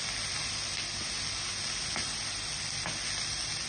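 Diced vegetables and chickpeas sizzling in a hot frying pan as a wooden spoon stirs them: a steady hiss with three light clicks of the spoon against the pan.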